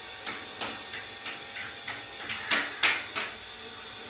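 Hands slapping a round of paratha dough back and forth between the palms to stretch it: a run of soft pats about three a second that grow louder, the loudest near three seconds in, over a steady faint hiss.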